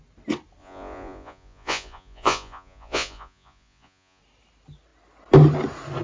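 Things being handled on a desk: four light clicks and taps with a little rustling, then, near the end, one much louder knock with a short low ring as it dies away.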